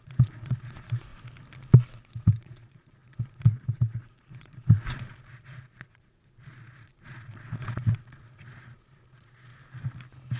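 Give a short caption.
Skis moving through deep powder snow: irregular swishes of snow spray and many dull thumps as the skis bounce and turn.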